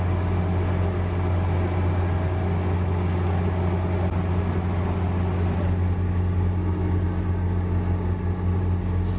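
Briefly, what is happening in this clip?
Diesel locomotive of a VRE commuter train running with a steady, deep drone as the train moves slowly past.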